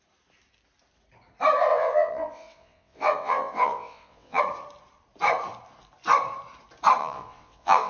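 A dog barking over and over, about once a second, starting about a second in.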